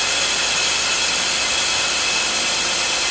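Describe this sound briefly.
BMW M54 inline-six engine of a 2005 325i E46 idling steadily, running on a freshly replaced cylinder-6 ignition coil fitted to cure a P0306 misfire and rough idle.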